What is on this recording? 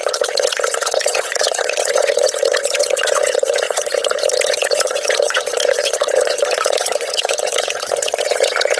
Soundscapes > Nature
Deep Base Marble Stream Small
water, trickle, river, waterstream, stream, drops